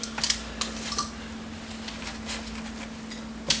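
Pliers clicking and scraping against a plastic nail-on outlet box while gripping it to work it out of the wall: a few scattered light clicks, the sharpest near the end, over a steady low hum.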